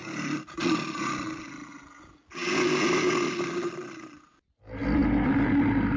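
A large wild animal roaring three times, each roar about two seconds long with a steady low pitch; the last one cuts off abruptly.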